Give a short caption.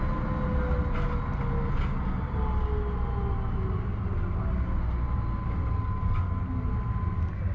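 MAN SL200 bus with a four-speed Voith automatic gearbox, heard from inside while under way: a steady low rumble with a whine that glides slowly down in pitch, settling to a steadier tone later on.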